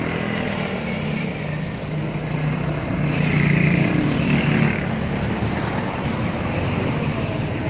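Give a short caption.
Street traffic with motorcycle engines running and passing by, swelling louder several times as vehicles go past.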